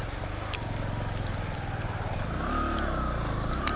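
Bajaj Platina motorcycle's single-cylinder engine running at low speed over a rough, muddy dirt road, with a short horn beep near the end.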